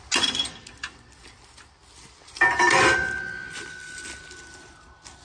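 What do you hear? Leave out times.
Steel log-binder chains and chain binders clanking against a log truck's steel stakes as the load is chained down.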